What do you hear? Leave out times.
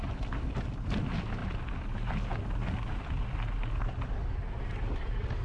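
Wind buffeting the microphone on a moving bicycle, a loud low rumble and rush.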